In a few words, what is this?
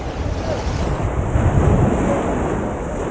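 ocean waves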